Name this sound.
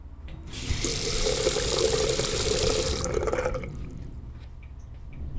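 water tap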